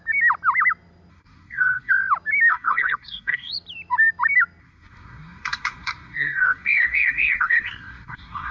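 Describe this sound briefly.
White-rumped shama singing: quick phrases of varied whistled notes, sweeping up and down, broken by short pauses.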